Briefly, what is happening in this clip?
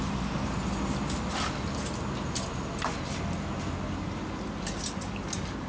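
Scattered light metal clicks and taps from tongs and a metal seasoning shaker handling crispy fried squid.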